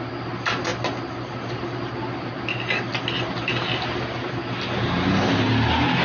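A metal fork clinks sharply against a plate a few times while scooping noodles, with lighter ticks a couple of seconds later. From about two-thirds of the way in, a low vehicle rumble swells louder.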